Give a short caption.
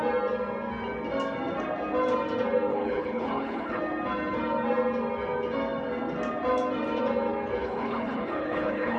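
Ring of eight Taylor church bells rung full circle by hand in change ringing, heard from the ringing room below, with one bell striking after another in a steady, continuous pattern.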